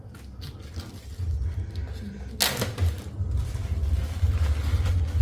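Handling noises as raw ground beef is put from its packs into the cooker pot: light clicks, and one sharp knock about halfway through, over a low steady hum.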